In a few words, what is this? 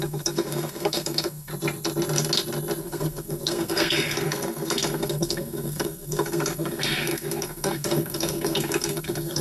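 kitten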